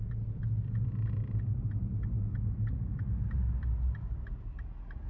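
Car driving, heard from inside the cabin: a steady low engine and road rumble that eases a little near the end, with a faint, fast regular ticking about four times a second.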